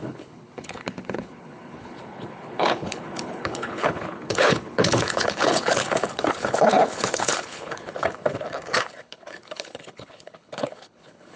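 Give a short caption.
Plastic wrap crinkling and tearing as a sealed trading-card box is unwrapped.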